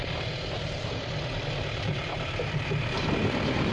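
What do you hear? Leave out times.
Mahindra Bolero 4x4's engine running steadily as it drives over a rough dirt track, heard from inside the cab.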